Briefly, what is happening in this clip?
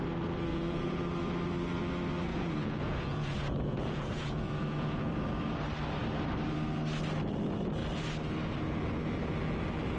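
Honda CG 125 motorcycle engines running at full throttle in a drag race, with wind noise over the microphone.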